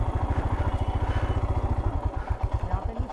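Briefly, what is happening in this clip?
Single-cylinder Royal Enfield motorcycle engines running at low speed on a rough, rocky dirt track, with a steady low pulse from the exhaust.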